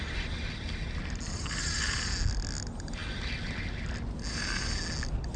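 Kastking Kodiak 3000 spinning reel being cranked to retrieve line against a hooked barracuda, its gears whirring in spells broken by brief pauses between turns. A single low bump about halfway through.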